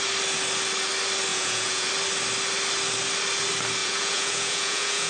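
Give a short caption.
Vision electric hand mixer running at steady speed, its beaters whipping egg whites in a plastic bowl with a steady motor whine.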